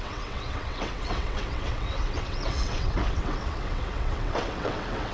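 Diesel railcar rolling slowly toward the platform: a low engine and wheel rumble that swells midway, with sharp clicks of the wheels over rail joints, two of them about four and a half seconds in.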